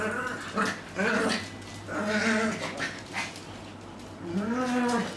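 Small dog giving a string of whining, yowling calls, about five of them, each under a second long, rising and falling in pitch.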